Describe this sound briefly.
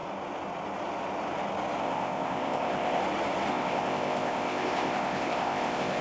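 Steady drone of a tanker's shipboard machinery as the ship passes close, with a low hum under a broad rushing noise.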